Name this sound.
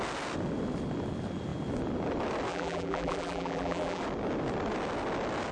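wind noise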